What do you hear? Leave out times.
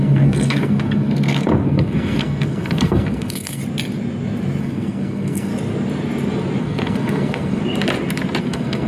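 Irregular clinking and jingling of small metal objects over a steady low engine-like hum.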